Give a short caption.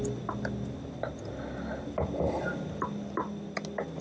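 Scattered small clicks and light knocks of metal parts being handled as a timing belt is worked onto an outboard powerhead's toothed flywheel pulley.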